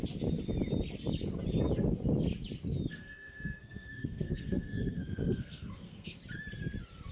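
Birds around a poultry pen: many short high chirps over an uneven low rumbling. About a third of the way in comes a long, thin, steady call held for about three seconds. A second call follows near the end and steps down in pitch.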